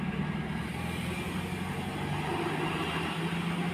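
Heavy coal dump truck's diesel engine running steadily as it takes the hairpin bend, mixed with other passing traffic; the engine note edges up slightly partway through.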